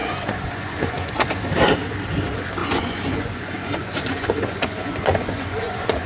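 Plastic case of an 11-band portable radio being handled and pressed shut, with scattered clicks and knocks as the parts are pushed and shifted into place, the loudest near the start and about five seconds in. The case is being tried for fit over a larger replacement power transformer.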